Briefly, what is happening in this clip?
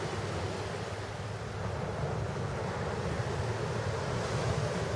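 Small sea waves washing and lapping against a rocky breakwater, with wind buffeting the microphone as a low rumble.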